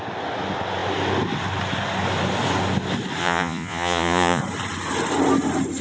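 De Havilland Canada Dash 8-300 twin turboprop at takeoff power, lifting off and climbing away: a loud, steady propeller drone with a low hum over a broad rushing noise.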